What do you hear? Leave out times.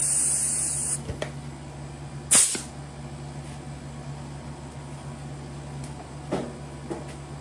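Pneumatic rivet squeezer setting rivets in an aluminium wing spar.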